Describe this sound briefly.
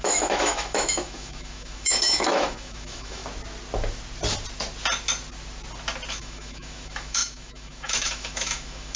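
Metal spanner clinking and clicking on the throttle cable's retaining nuts as they are tightened at the handlebar.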